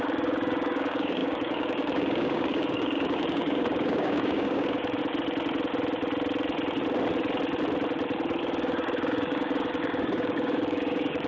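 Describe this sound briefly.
An engine idling steadily at one unchanging pitch.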